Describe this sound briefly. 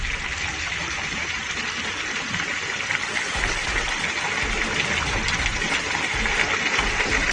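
Meat and tomato paste frying in a pot: a steady sizzle with fine crackling as the sauce cooks down and thickens.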